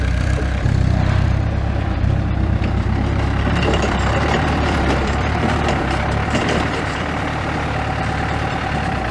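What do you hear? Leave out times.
Diesel engine of an Iveco truck converted into a forklift, running steadily at low speed as the truck moves about.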